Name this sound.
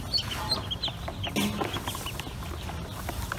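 duckling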